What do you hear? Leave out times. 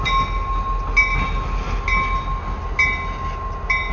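Metra EMD F40PH-2 diesel locomotives running light past the station.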